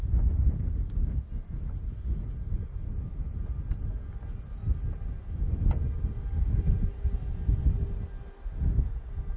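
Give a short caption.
Wind buffeting the camera microphone on an open sea pier: a heavy low rumble that swells and eases unevenly.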